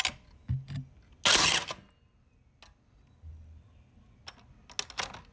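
DeWalt DCN701 cordless cable stapler driving a staple over cable into a wooden board, a loud half-second shot about one and a half seconds in. Light clicks and knocks of the tool being set down and positioned come between shots, and another shot begins right at the end.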